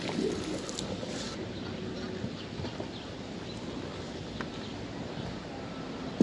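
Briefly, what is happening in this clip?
Steady outdoor wash of river water and wind around a small boat.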